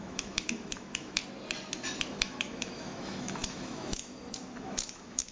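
Small sharp clicks at an irregular pace, several a second, over a faint steady hum.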